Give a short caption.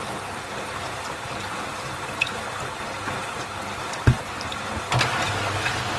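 Beko front-loading washing machine in its rinse: the drum turns the wet load through the rinse water, which sloshes and splashes over a steady motor hum. Several heavy thumps as the clothes drop.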